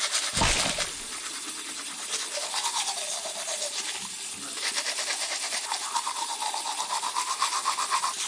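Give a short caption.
Manual toothbrush scrubbing teeth with quick back-and-forth strokes, a wet, rapid scratching through a mouthful of foam.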